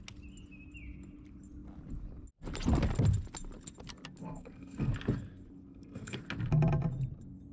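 Metallic clinking and rattling of fishing tackle as a hooked smallmouth bass is lifted into a kayak and unhooked, coming in three bursts about two seconds apart in the second half.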